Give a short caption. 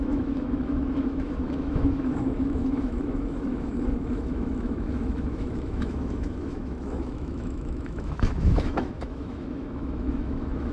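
Bicycle riding on asphalt: the tyres roll with a steady low hum and wind rumbles on the microphone.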